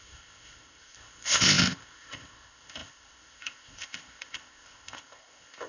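A cordless drill driving a screw in one short burst about one and a half seconds in, followed by scattered light clicks and taps from handling the fixture against the wall.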